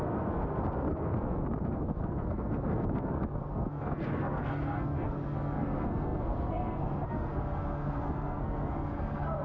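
A small tour boat running fast over open sea: a dense rush of wind on the microphone and spray off the hull, with a steady low engine hum that settles in about three seconds in. It opens with a brief splash of feet in shallow surf.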